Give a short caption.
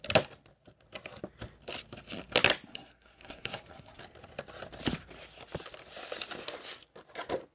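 Stiff clear plastic packaging of an action figure being cut, torn and pulled open by hand: crinkling and crackling with many sharp snaps.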